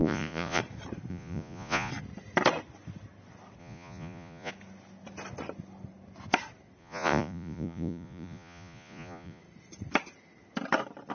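Knife knocking on a wooden cutting board in scattered, irregular strokes, with a few sharper taps in quick pairs.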